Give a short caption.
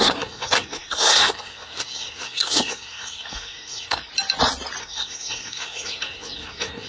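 Close-up eating sounds.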